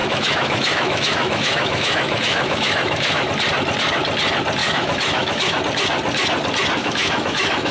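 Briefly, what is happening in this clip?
22 HP old desi black diesel engine running steadily with a fast, even clatter.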